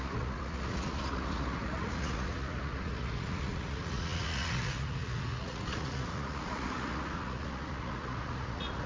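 City street traffic: cars and a motorcycle driving past with engine hum and tyre noise, steady throughout, with one louder pass about three and a half to four and a half seconds in.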